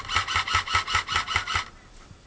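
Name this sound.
airsoft gun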